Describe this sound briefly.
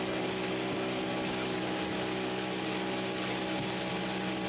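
Motorboat engine running steadily under way, over a constant hiss of water rushing past the hull.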